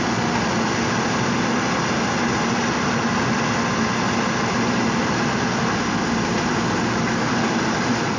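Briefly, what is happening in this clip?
JCB 3DX backhoe loader's diesel engine running steadily and loudly while the backhoe arm is worked.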